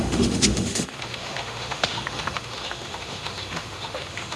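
A loud jumble with sharp clicks that cuts off suddenly about a second in, then a donkey's hooves clip-clopping on a dirt road as it pulls a wooden cart, with scattered light taps and clicks.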